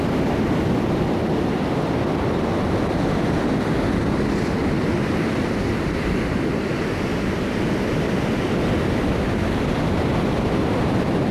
Chaikou Diving Area, Lüdao Township - Diving Area
Diving Area, sound of the waves
Zoom H2n MS +XY